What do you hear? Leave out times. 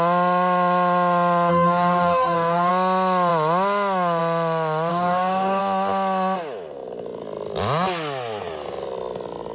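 Two-stroke chainsaw cutting through the base of a coconut palm trunk at full throttle, its steady engine note dipping in pitch as it bogs in the wood.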